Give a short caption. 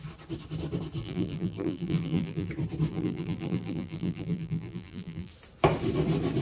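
Crayon scribbled rapidly back and forth on paper, colouring in an area.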